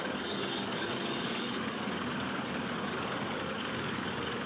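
A heavy engine idling steadily, most likely the recovery crane's engine running as it stands over a car in a ditch.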